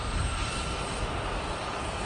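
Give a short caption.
Jet airliner engines: a departing jet's whine falls in pitch as it climbs away.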